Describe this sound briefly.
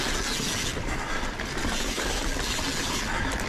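Mountain bike riding fast down a dirt singletrack: tyres rumbling over the ground and the bike's chain and frame rattling and clicking over bumps, with wind on the microphone. A few short squeaks come in the later part.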